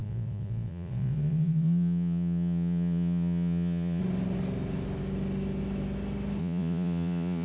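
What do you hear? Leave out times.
Car engine running under load and being revved.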